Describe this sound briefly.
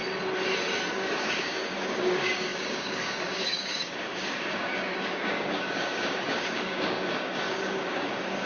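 Freight cars rolling past: steel wheels running on rail, a steady loud rattle with thin squealing tones held over it.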